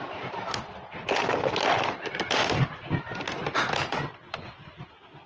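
A cat eating wet food: irregular wet chewing and smacking clicks that come in short bunches, then die away near the end.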